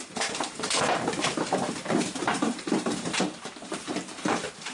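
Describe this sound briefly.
A litter of month-old Rhodesian Ridgeback puppies playing and scuffling, with small whimpers amid sharp clicks and knocks from claws on wooden floorboards and a plastic bottle being pushed and chewed.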